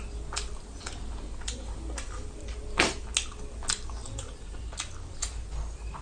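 Close-up chewing of a mouthful of rice and curry: wet mouth clicks and smacks at an irregular pace, with one louder click about three seconds in.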